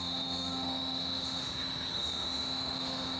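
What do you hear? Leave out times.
Steady evening insect chorus, with a higher insect call pulsing irregularly over it. Under it runs the faint, steady low drone of a single-engine Cessna 206 light plane flying high overhead.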